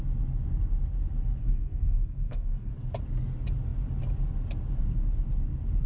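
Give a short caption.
A Dacia Sandero Stepway on the move, heard inside the cabin: its 1.5 dCi four-cylinder turbodiesel and tyres give a steady low rumble, with faint engine tones that rise and fall as the speed changes. A few light clicks come and go.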